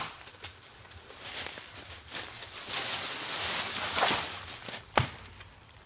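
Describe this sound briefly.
An axe chopping into the base of a sapling.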